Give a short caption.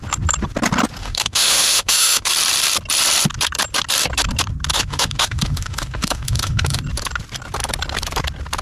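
Tools at work on a flex plate's bolts: irregular metallic clicks, clinks and knocks.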